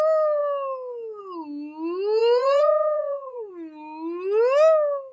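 A woman's voice singing one continuous "ooh" that slides smoothly up and down in pitch, three rises and falls, tracing a looping line drawn on a card as a vocal-exploration exercise. The glide stops shortly before the end, followed by a brief spoken word.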